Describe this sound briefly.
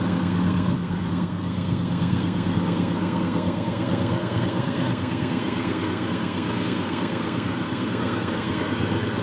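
1970 Dodge D100's 318 cubic-inch V8 idling steadily, heard close at the open engine bay.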